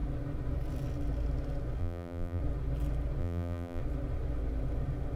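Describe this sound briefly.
Steady low mechanical hum with several held tones, like a motor or fan running, under faint scraping ticks of a safety razor drawn across lathered stubble.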